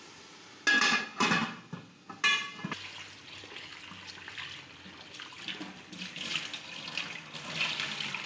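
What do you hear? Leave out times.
A metal spatula knocking and scraping against a metal cooking pot as chicken is stirred, each strike leaving a short ring.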